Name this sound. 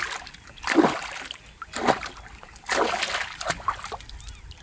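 fish splashing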